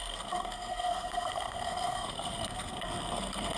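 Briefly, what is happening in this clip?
Mountain bike descending a dirt singletrack, heard from a handlebar-mounted camera: tyre noise over dirt and leaves, frequent rattles and knocks from the bike over bumps, and a steady buzz.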